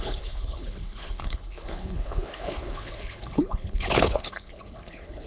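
Shallow muddy river water splashing and sloshing as someone wades and handles a cast net, with one louder splash about four seconds in.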